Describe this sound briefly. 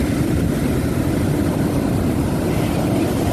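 Ocean surf breaking and washing onto a beach: a continuous low, rushing noise that swells and eases with the sets.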